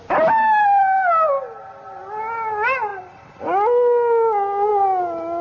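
Long drawn-out wailing cries like a cat's yowl. They start suddenly out of dead silence: one long cry sliding down in pitch, a short rising-and-falling yelp about two and a half seconds in, then another cry that swoops up and slowly falls.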